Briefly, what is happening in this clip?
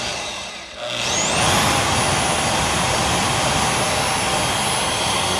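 Milwaukee portable band saw running at low speed with no cut.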